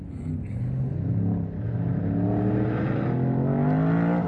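Race truck's engine on course accelerating hard, its pitch climbing steadily for about three seconds, then starting to drop near the end as it lifts off or passes.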